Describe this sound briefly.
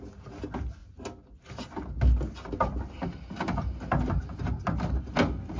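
Irregular knocks, clicks and rubbing as furnace parts and a flexible hose are handled and fitted inside the cabinet.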